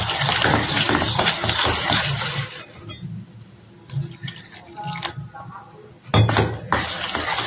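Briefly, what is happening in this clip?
Metal spoon stirring and scraping in a stainless steel bowl, beating flour, egg and water into a thin, wet batter. It goes in short clinks against the bowl broken by longer stretches of fast, splashy mixing.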